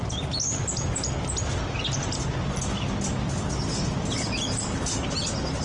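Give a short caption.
Many small songbirds chirping and singing: a busy scatter of short, high chirps, over a steady low rumble.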